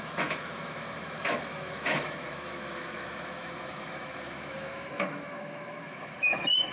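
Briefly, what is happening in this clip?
JCB tracked excavator's engine running steadily while its crushing-shear attachment handles slabs of concrete.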